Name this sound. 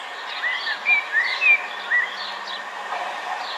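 birds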